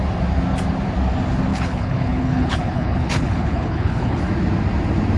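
Steady low rumble of idling bus engines, with a few faint ticks in the first half.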